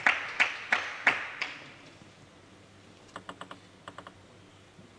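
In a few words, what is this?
table tennis ball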